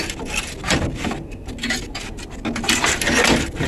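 Irregular clicks and knocks of a printer's metal control-panel housing and its cables being shifted and worked loose over the mainboard, with a louder knock about three and a half seconds in.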